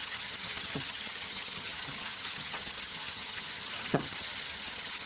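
Pork roast sizzling in hot olive oil in the bottom of a pressure cooker pot: a steady high hiss with a few sharp pops and crackles, the loudest a little past three and a half seconds in.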